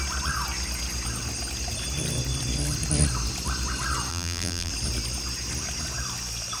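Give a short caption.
Rainforest ambience with a brook.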